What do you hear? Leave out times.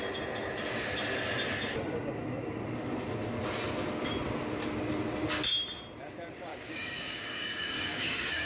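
Three-roll plate bending machine rolling a heavy steel plate (about 10 mm thick), with a continuous mechanical rumble and grind of the rollers and drive.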